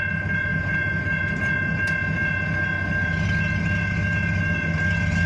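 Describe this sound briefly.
Railroad grade-crossing warning bell ringing in a quick, steady repeat over a low rumble.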